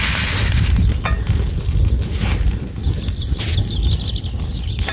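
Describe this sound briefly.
Bacon medallions and tattie scones sizzling in a cast iron griddle pan over a campfire.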